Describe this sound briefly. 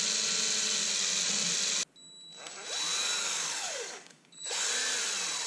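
Cordless drill with an eighth-inch bit boring through a solid rubber grommet.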